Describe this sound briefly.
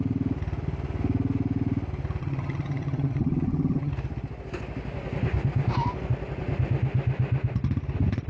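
Royal Enfield Bullet 350's 346cc single-cylinder air-cooled engine running on the move, its note rising and falling with several brief dips.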